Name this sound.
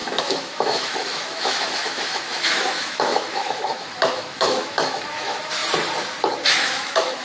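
stirring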